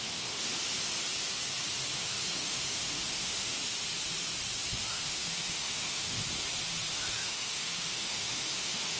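Fog nozzles spraying mist into a basin: a steady, loud hiss, strongest in the high range.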